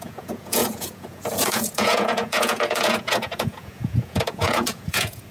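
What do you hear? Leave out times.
Clicking and rattling of a retractable steel tape measure being unhooked and let back into its case.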